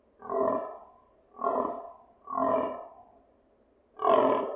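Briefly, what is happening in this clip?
Fallow deer stag grunting in the rut.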